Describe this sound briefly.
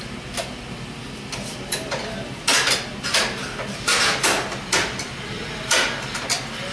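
A car battery being set into its tray and shifted into place under the hood.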